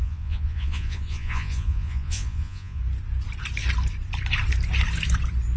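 Small dog nosing about in shallow water after a floating leaf, making irregular small splashes and drips that come in clusters, busiest in the second half, over a steady low rumble.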